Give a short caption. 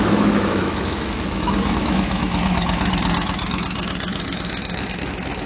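Vintage open-wheel race car engine revving hard.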